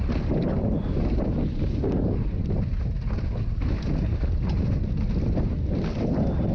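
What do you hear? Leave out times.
Wind rushing over a helmet-mounted camera's microphone together with the steady rumble of a downhill mountain bike running fast over a rough dirt trail.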